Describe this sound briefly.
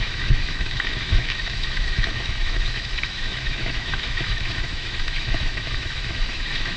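Mountain bike rolling along a dirt and gravel road: tyres crunching with a steady low rumble and small irregular clicks from the loose surface. Over this runs a steady high buzz from the Hope Pro 4 rear hub's freehub.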